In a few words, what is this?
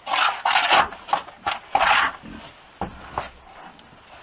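pitchfork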